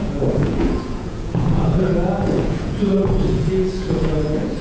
Espace culturel Assens, Rundgang Räume
Espace culturel Assens, Ausstellungen zeitgenössischer Kunst, Architektur